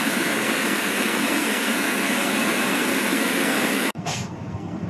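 A steady, even rushing noise with no rhythm or pitch, of the kind a fan or extractor makes. It cuts off abruptly about four seconds in and is followed by quieter room sound.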